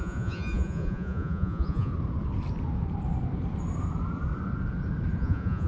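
Emergency-vehicle siren in a slow wail, faintly rising and falling about every four to five seconds, over a steady low rumble.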